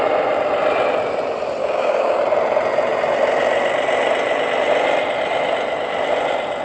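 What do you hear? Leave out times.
Radio-controlled scale Volvo L250 wheel loader working, its motors and hydraulics giving a steady whine with a rattle.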